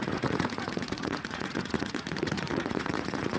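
Several paintball markers firing rapid strings of shots at once, a dense, uneven crackle of sharp pops.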